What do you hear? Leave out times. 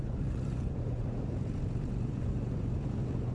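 2005 Harley-Davidson Sportster 1200's air-cooled V-twin engine running under way at cruising speed, with wind rushing past.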